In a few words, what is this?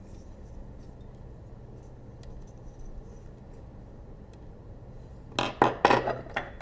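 carving tools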